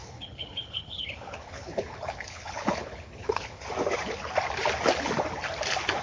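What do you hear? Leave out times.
Shallow muddy water splashing and sloshing irregularly as a person wades and gropes with his hands for catfish. A few short bird chirps come through.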